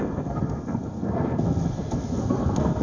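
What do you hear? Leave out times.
Wind buffeting an outdoor microphone: a loud, steady, deep rush with an uneven, gusting swell.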